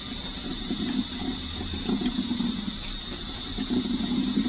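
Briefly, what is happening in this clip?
Kitchen tap running into the sink while tomatoes and cucumbers are rinsed under it, with the clatter of handling.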